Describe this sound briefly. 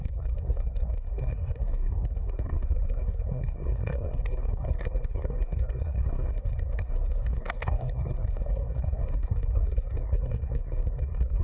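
Steady low rumble of wind and road noise on the microphone of a bicycle-mounted camera while riding along a street, with a few brief clicks.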